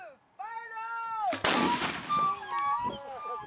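A black powder mortar firing a bowling ball: one sharp, loud boom about one and a half seconds in, right after the last count of a countdown, with a long fading echo after it.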